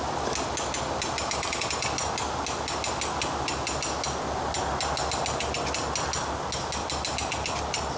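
Ratchet pawl of a Skywinch clicking in quick irregular runs as the winch is worked to draw in penstock pipe, with a brief pause about halfway through.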